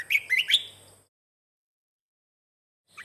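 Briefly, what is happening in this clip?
Olive-winged bulbul singing.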